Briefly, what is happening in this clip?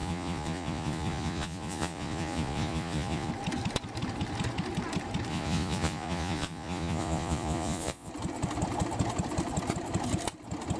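Gardner Type HF single-cylinder horizontal 'heavy oil' engine running slowly with a loud, heavy, regular beat.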